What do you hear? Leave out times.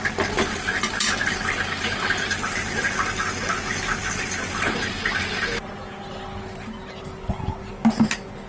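Tomato sauce boiling in a steel pot, a steady hiss, while a spatula stirs it and knocks sharply against the pot a few times.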